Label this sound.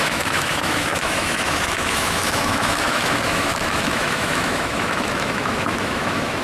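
car tyres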